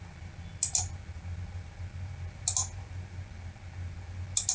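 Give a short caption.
Computer mouse clicking.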